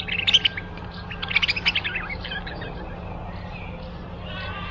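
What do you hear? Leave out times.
Budgerigar chirping.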